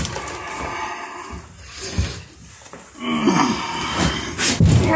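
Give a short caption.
Scattered clicks, taps and rustles of stiff electrical cable being folded into a plastic box and a wall receptacle being pushed in and fitted, in a small room.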